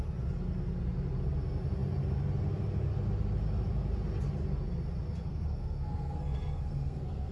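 Interior of a London bus on the move: a steady low engine and road rumble, with a faint whine that falls in pitch near the end.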